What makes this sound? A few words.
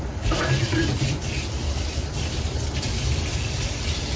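frying pork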